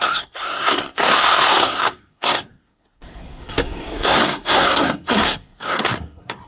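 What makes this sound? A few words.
drill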